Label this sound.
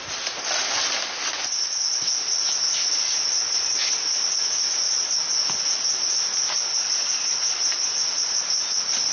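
insects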